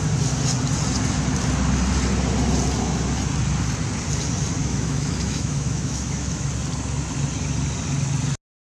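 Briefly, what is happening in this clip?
Steady low outdoor rumble with a steady high hum above it.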